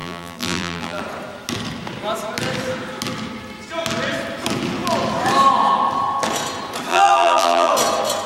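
A basketball dribbled on a hardwood gym floor, bouncing repeatedly about once or twice a second, with young men shouting during play in the second half.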